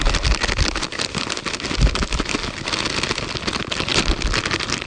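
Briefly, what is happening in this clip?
Plastic packet of dry groundbait crinkling and rustling as it is handled, with the crumb pouring from it into a plastic bowl.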